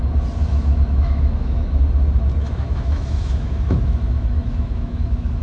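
Steady low outdoor rumble with a faint hum, the background of a parking lot.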